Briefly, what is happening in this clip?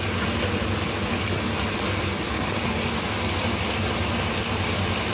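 Bitter melon, tomato and salted mustard greens simmering in a wok over a gas burner: a steady sizzle with small pops.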